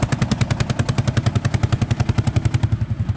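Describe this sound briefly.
Vintage Lanz Bulldog tractor's single-cylinder engine running under load while ploughing, a rapid, even beat of exhaust thumps.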